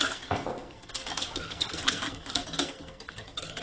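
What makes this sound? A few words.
whisk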